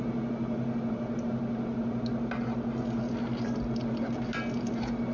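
A kitchen appliance motor, such as a fan, hums steadily with a low drone. A few light clicks come about two and four seconds in, from the plastic measuring cup touching the cast iron skillet.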